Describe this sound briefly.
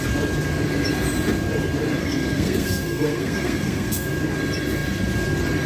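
Coal train's gondola cars rolling past close by: a steady heavy rumble of steel wheels on rail, with scattered clicks and knocks and a thin steady high tone running above it.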